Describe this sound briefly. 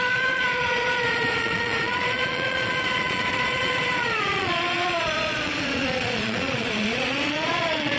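The motor of a portable on-site crankpin machining rig, running as a steady whine.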